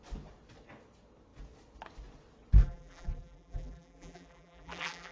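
Footsteps on a floor, about two a second, the loudest about two and a half seconds in. A short rustle follows near the end as a plush toy is handled.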